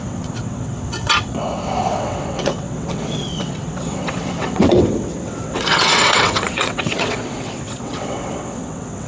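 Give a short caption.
Scattered metal clinks and knocks of parts and tools being handled while a rear axle is fitted.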